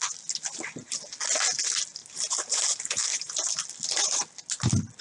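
Plastic bubble mailer crinkling and rustling in irregular bursts as hands work the contents out of it, with a single dull thump near the end.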